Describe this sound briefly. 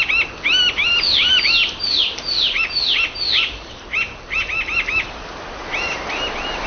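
Forest birds calling.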